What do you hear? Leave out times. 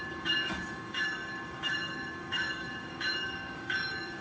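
Amtrak passenger coaches rolling past, their wheels clicking rhythmically over the rail joints.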